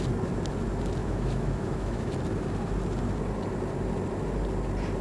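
Steady low background rumble with a low hum, carrying a few faint soft ticks.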